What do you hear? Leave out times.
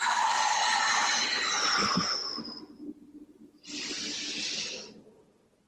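A woman breathing deeply and audibly in time with cat-cow yoga movements.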